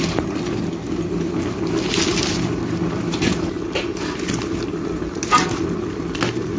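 Wood fire burning under a covered pot on a clay stove, with a steady low rush and a few sharp crackling pops, one of them near the start and two more near the end.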